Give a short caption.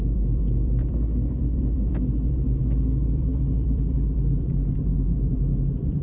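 A Plymouth Neon's four-cylinder engine and road noise heard from inside the cabin while driving.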